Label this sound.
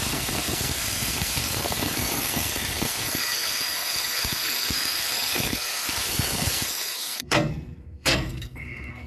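angle grinder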